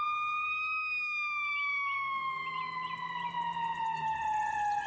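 Ambulance siren wailing: its pitch rises slowly for about the first second, then falls slowly and steadily.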